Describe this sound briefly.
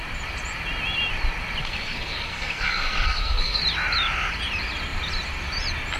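European robin singing quietly to itself: a rambling run of thin, high, quick twitters and short slurred notes, over a low rumble.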